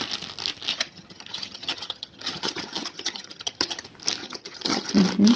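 Clear plastic packaging bag crinkling and rustling in the hands as it is handled and opened, in irregular crackles.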